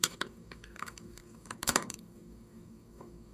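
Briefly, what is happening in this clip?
Small plastic containers and packaging handled and opened by hand.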